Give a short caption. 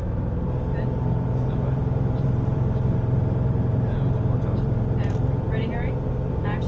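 City bus engine droning steadily, heard from inside the passenger cabin.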